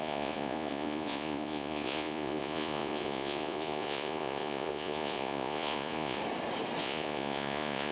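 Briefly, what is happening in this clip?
Subway train at a station platform pulling away.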